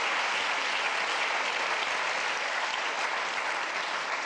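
A large audience applauding steadily, many hands clapping at once in a dense, even clatter.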